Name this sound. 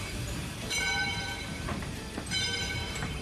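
train bell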